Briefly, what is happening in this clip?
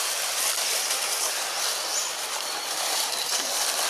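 Outdoor background noise, a steady hiss.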